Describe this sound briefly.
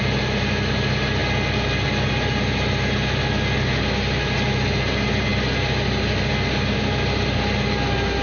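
Tractor engine running steadily while pulling and driving a round baler through a hay field, the baler's pickup and chamber turning with it; the sound holds at an even pitch and level, with a steady whine over the engine.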